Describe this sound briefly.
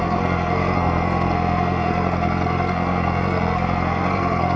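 Sport motorcycle engine being started.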